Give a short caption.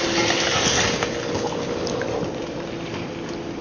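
Seasoned lake trout fillets sizzling in hot oil in an enamelled cast-iron skillet as a slotted spatula lifts them out.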